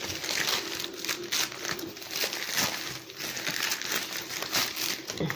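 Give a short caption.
Gift wrapping crinkling and rustling as a present is unwrapped by hand, with sharp crackles and some tearing.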